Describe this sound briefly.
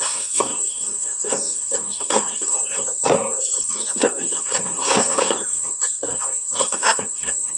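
Steady high-pitched insect drone, like crickets.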